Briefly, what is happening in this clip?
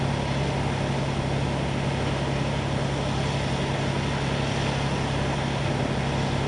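Steady drone of firefighting pump engines running at constant speed to feed the hoses, with the hiss of water streams spraying.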